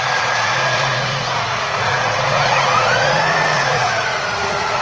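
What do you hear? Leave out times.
John Deere 8345R tractor's diesel engine working under load as it pulls a field cultivator through the soil. The engine note wavers up and down as the tractor passes, with a few sharp clicks along the way.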